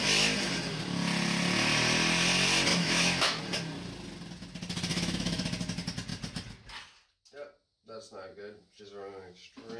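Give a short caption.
1984 Honda Shadow 700's V-twin engine running and revving unevenly, with several brief stumbles.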